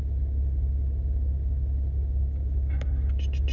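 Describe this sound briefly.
Steady low rumble of a car heard from inside the cabin.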